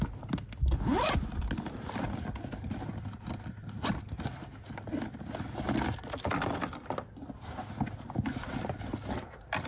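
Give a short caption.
Handling noises of work on a Jeep: irregular clicks, knocks and clatter as a fitting is tightened with a hex key, the hood is lifted, and cables are pulled from a zippered bag.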